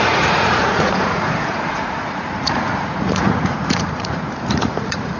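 Street traffic noise, like a car going past, fading slowly away, with a few sharp light clicks and rattles in the second half.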